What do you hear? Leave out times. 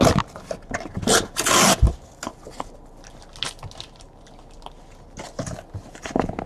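Cardboard trading-card box being opened and unpacked by hand: paper rustling, with scattered scrapes, taps and knocks of cardboard.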